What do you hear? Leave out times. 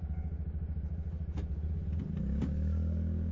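A train passing over a level crossing, its wheels clattering, over the steady idle of a Hino truck's diesel engine.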